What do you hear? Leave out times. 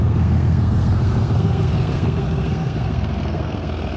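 Two Class 37 diesel locomotives with English Electric V12 engines working hard as they pull away.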